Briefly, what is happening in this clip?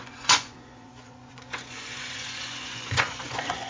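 Panasonic DVD-S35 DVD player's spindle motor spinning a disc that it cannot read: a whine that rises and falls several times as the disc speeds up and slows down, after a couple of clicks as the disc is loaded. The owner suspects the optical pickup or the spindle motor.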